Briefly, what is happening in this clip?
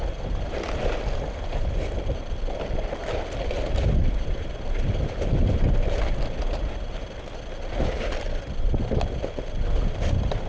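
Footsteps and rustling through dry sunflower stalks and dead leaves, with irregular crackles as brittle stalks and leaves are pushed aside and stepped on. A low rumble on the microphone comes and goes.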